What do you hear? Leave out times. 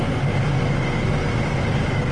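Clark forklift running steadily while its hydraulic rotator attachment turns the forks.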